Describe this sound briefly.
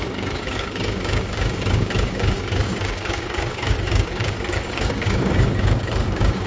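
Mahindra 475 DI tractor's diesel engine running steadily at low speed.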